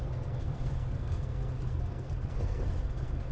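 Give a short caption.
Engine and road noise inside a moving motorhome's cab: a steady low drone.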